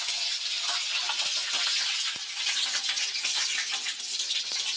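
Garlic cloves and black peppercorns frying in hot oil with mustard seeds in a metal kadhai: a loud, steady sizzle with frequent small crackles and pops.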